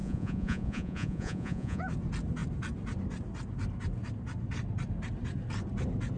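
A dog panting fast and steadily with its mouth wide open, with one short rising whine about two seconds in. The car's steady road and engine hum runs underneath.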